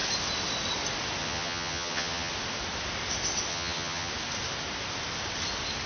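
Outdoor riverside ambience: a steady background hiss with a thin, continuous high insect buzz, and a few short, high bird chirps, the loudest near the end.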